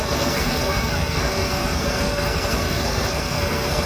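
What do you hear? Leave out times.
Steady cabin noise of an airliner on final approach, heard from inside the cabin: engines running and air rushing past the fuselage, with a few steady humming tones over a deep low hum.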